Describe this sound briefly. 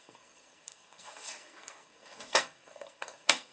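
Irregular light clicks and taps of a plastic VHS cassette shell being handled while its small crosshead screws are undone and set down on the table.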